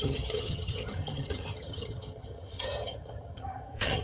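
Meatballs and curry being poured and scraped from a nonstick wok into a steel pot of coconut milk, with liquid pouring and splashing for the first couple of seconds. Scattered metal clinks follow, then a sharp clack about four seconds in, the loudest sound.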